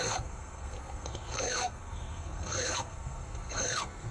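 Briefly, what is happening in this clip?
A hand file drawn across a brass key blank clamped in a small vise.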